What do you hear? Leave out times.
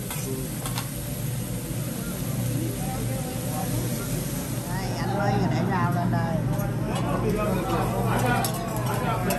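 Sliced zucchini and onions sizzling on a steel teppanyaki griddle while a metal spatula stirs them.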